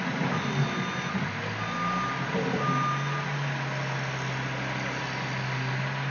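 A Cat skid steer loader's backup alarm beeping three short times in the first half, over the steady running of diesel engines.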